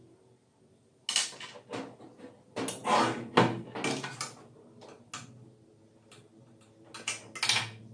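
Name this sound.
tool handling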